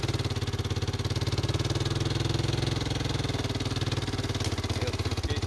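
An engine running steadily close by, with a fast, even pulse.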